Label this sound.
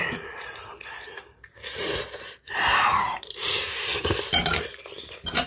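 cutlery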